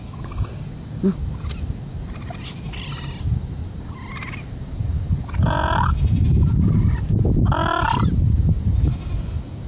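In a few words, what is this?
animal call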